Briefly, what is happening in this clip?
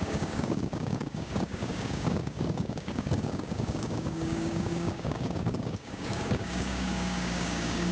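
Holden VP Commodore's V6 engine heard from inside the cabin at race pace, climbing in pitch under acceleration again and again and dropping back between pulls, over steady wind and tyre noise.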